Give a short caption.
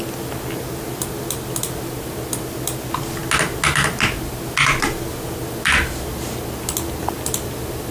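Computer keyboard keys and mouse clicks in a few short, scattered clusters: Ctrl+C / Ctrl+V copy-and-paste shortcuts and clicks between browser tabs. A faint steady hum runs underneath.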